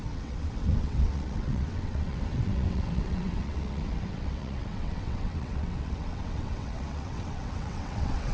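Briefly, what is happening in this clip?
Low rumble of a car moving through city streets, heard from inside the cabin.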